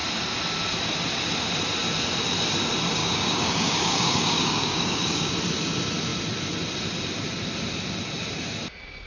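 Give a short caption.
F-35's Pratt & Whitney F135 jet engine running on the ground close by: a steady, high-pitched whine over a loud rushing hiss.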